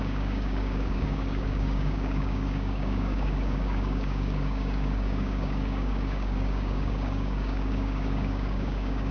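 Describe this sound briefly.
Boat engine running steadily at constant speed, a low even hum, with water rushing past the hull.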